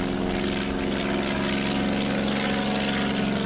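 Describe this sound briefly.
Propeller engine of a low-flying crop-duster airplane droning, its pitch dipping slightly as it passes.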